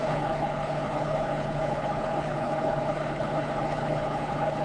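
Steady hum of a small motor running, with a few held tones and no change in level.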